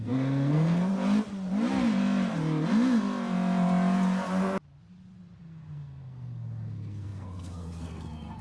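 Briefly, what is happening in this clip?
Rally car engines revving hard on a gravel stage.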